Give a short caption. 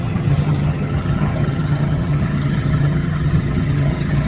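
Fishing boat's engine running with a steady drone.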